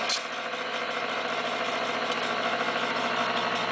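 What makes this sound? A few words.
can opener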